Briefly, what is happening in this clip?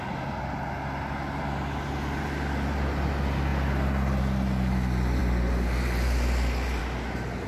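Road noise of a moving vehicle on a highway.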